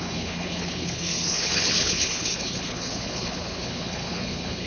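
Marx 112 diesel switcher's DC motor running on AC track power through a soldered-on diode, which converts the AC to DC: a steady low hum under the rolling rattle of the toy train on its track. The rolling noise rises about a second in and eases off again around three seconds.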